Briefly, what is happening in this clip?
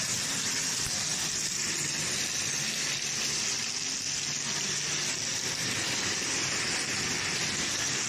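Cheetos-style snack production line running: a steady rushing hiss of machinery.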